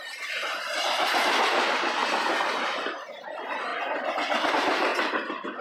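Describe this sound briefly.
Double-stack intermodal well cars of a freight train rolling past at trackside.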